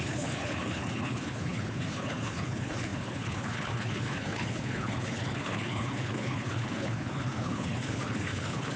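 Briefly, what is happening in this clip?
Engines of a line of ATVs (four-wheelers) running as they roll slowly past in procession, a steady low hum, with people's voices mixed in.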